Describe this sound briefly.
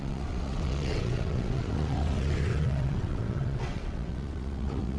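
Urban street traffic: motor scooters and cars passing with their engines running, a steady low rumble with a few louder moments as vehicles go by.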